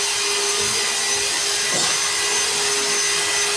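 A small electric motor, such as a power tool, running steadily with a constant hum and hiss.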